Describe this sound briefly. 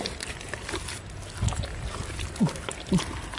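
Hands digging and scraping in wet clay mud, giving irregular scrapes, squelches and clicks.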